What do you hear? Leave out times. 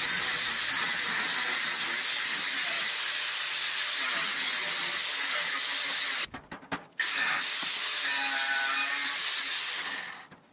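Angle grinder cutting through the steel of a hot-rod frame's cross member, with a steady hiss.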